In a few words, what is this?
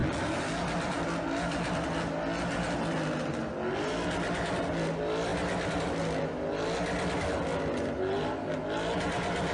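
car engine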